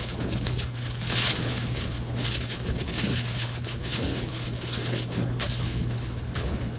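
Parchment paper crinkling and rustling in irregular short bursts as bread dough is handled and reshaped on it, over the steady low hum of a running dishwasher.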